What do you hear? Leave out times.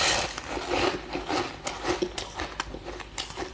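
Packed shaved ice being bitten and chewed: a continual run of crisp crunches and crackles.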